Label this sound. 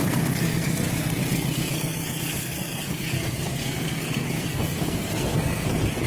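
train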